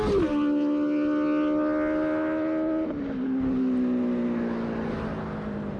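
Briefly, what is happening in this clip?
Motorcycle engine pulling through the gears at high revs.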